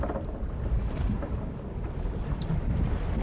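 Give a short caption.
Wind buffeting the microphone and sea water washing against the side of a boat, with people's voices at times and many short clicks and knocks from fishing gear and handling on deck.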